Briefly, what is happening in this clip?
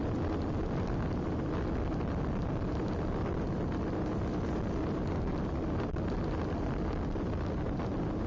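Steady wind rumble on the microphone of a camera riding on a road bike moving at speed in a group ride, with no breaks.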